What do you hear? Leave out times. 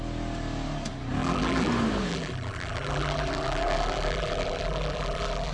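Motor vehicle engine running under load with changing revs.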